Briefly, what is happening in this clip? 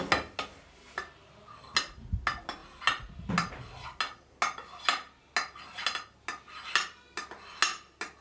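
Knife blade clicking against the bottom of a glass baking dish, over and over, as set jelly is cut into cubes.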